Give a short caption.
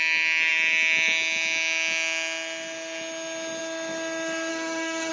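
A jointer running with a steady hum as its cutterhead planes the face of a wooden half-disc in two long passes.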